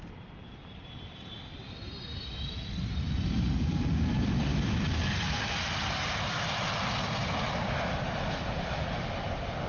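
Boeing 787 Dreamliner's twin turbofan engines at takeoff thrust as it rolls past and lifts off. The jet noise swells to loud about two and a half seconds in, with a high whine that falls in pitch as the aircraft passes.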